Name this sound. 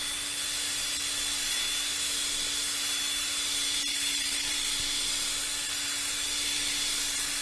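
drill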